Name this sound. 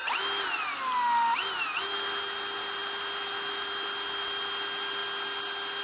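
cordless drill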